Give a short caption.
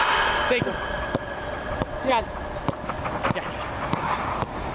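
A football being struck again and again on artificial turf as players pass it between them.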